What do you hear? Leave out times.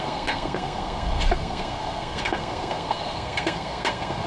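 Sharp, irregular clicks and taps, about twenty of them, as a section of black stovepipe is worked at its seam with a screwdriver while being fitted together.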